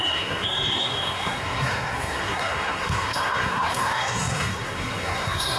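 Volleyball being played in a large, echoing gym. A short, high whistle sounds twice near the start, then the ball is struck with sharp smacks about two and a half and three and a half seconds in, over steady background chatter from the hall.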